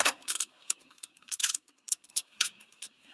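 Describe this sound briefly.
Cordless impact wrench rattling bell housing bolts loose on an automatic transmission case.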